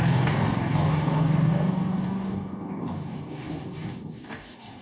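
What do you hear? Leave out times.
The plastic head casing of an electric immersion-rod water heater is handled and pressed shut, with plastic rubbing and scraping close to the microphone.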